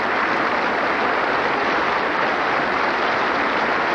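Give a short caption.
A large theatre audience applauding steadily in a long standing ovation, easing slightly a few times.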